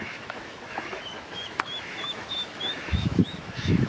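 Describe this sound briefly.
Ducklings peeping, many short high chirps repeated throughout.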